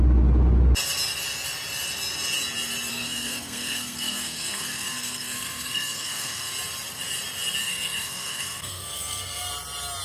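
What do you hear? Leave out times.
Electric angle grinder grinding down the weld on a steel rear axle housing: a dense, high-pitched grinding that wavers as the disc bites.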